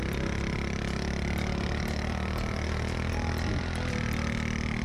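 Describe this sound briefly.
Motorcycle running steadily as it is ridden, with a steady rushing noise over the engine.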